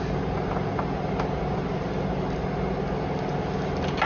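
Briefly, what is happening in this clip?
A few faint clicks of hands handling wires and a plastic zip tie.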